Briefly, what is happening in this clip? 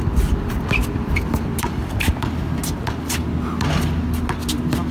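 A basketball bouncing on an outdoor hard court as a player dribbles: repeated sharp bounces at an uneven pace, mixed with scuffs of shoes on the court surface.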